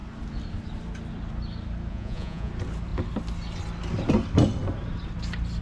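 Fuel-polishing pump running with a steady hum as it pumps filtered diesel back into a boat's fuel tank at about 2 bar. A few knocks and clatters of handled gear come about two and a half to four and a half seconds in, the loudest near the end of that stretch.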